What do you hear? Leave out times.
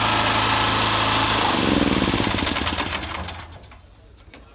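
Corded angle grinder spinning freely, powered by a 2.5–2.8 kW petrol generator whose OHV engine runs steadily under the load.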